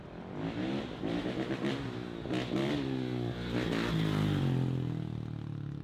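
Dirt bike engine revving hard as the bike is ridden past in a wheelie. The pitch climbs and drops several times with gear changes and throttle blips, loudest around the middle, then fades as the bike moves away.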